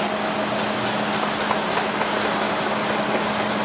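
Steady drone of boot-factory machinery with a constant low hum. A few faint taps of a hammer driving pegging nails into a leather boot sole come through it.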